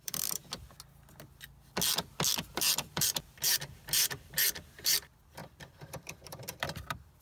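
Hand ratchet clicking in a run of short, evenly spaced bursts, one per back-swing, as it backs out a T27 Torx screw. The clicking turns fainter for the last couple of seconds.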